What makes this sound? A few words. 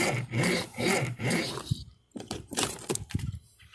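snare cable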